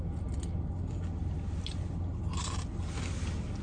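Steady low hum of a car, heard inside the cabin, with faint crunching and rustling as rice chips are eaten, briefly louder about two and a half seconds in.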